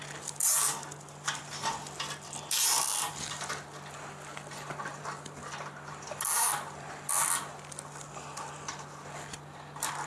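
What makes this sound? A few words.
cable tie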